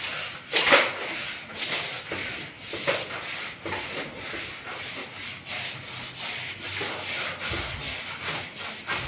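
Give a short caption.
Hands rubbing and scraping old wallpaper off a wall in continual scratchy strokes.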